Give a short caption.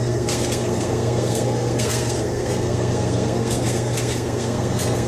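Parchment paper crinkling and rustling in short crackles as its edges are folded over and pressed down to seal a papillote.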